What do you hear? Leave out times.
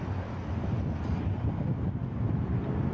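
Wind buffeting the microphone: a steady low rumble over general outdoor city noise, with no distinct footsteps or other events standing out.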